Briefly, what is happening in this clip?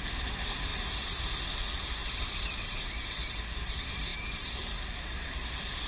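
Wind buffeting the microphone on a moving vehicle, a steady rush with a deep flutter, over a constant high-pitched hiss.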